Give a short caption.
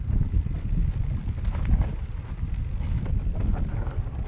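Mountain bike rolling down a dirt forest trail: wind buffeting the action camera's microphone over the tyres' rumble, with scattered clicks and rattles from the bike over bumps. The rumble swells and fades with the ride's speed.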